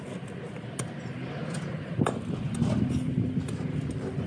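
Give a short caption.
A steady low outdoor hum, with a few sharp knocks.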